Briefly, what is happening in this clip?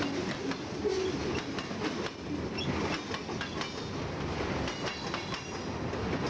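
Close-up freight train cars, mostly covered hoppers, rolling steadily past at about 29 mph. Their steel wheels rumble on the rail with a continual irregular clicking and clatter as the wheels cross rail joints and the cars rattle.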